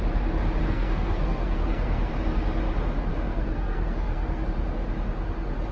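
Steady low mechanical rumble with a faint hum that fades out about halfway through, growing slowly quieter near the end.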